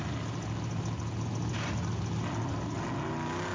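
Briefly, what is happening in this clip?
Gasser drag cars' engines running loud, revved up and down again and again in rising and falling sweeps over a steady engine drone.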